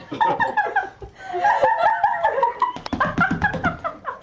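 People laughing and giggling, mixed with bits of talk.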